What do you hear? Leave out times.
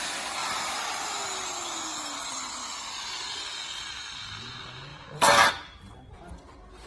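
A small handheld angle grinder abrading a metal pipe, a harsh hiss that swells and eases in stretches as the disc is pressed on and lifted.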